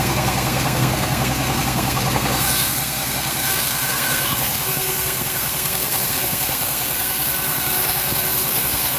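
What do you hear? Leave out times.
Homemade bandsaw mill running steadily, its blade ripping lengthwise through a teak beam over a constant drone from the drive.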